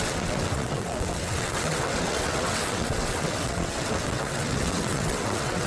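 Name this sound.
wind and waves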